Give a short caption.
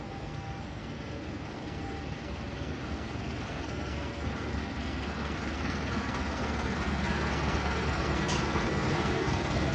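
Diesel-electric locomotive hauling a passenger train out of the station.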